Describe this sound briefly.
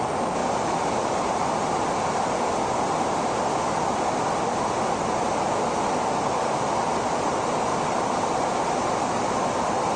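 Steady cabin noise inside a tanker aircraft in flight: an even rush of engines and airflow with a faint steady high whine.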